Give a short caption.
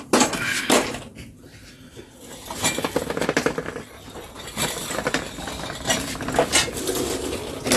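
Handling noise as a petrol lawnmower is lifted down from a steel lift table onto the ground.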